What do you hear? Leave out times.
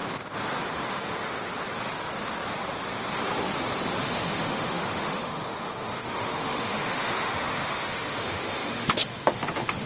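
Steady rushing noise of wind and surf.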